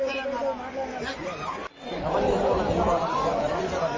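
Voices talking over one another in a crowd, with a short break about two seconds in, after which the chatter is louder and denser.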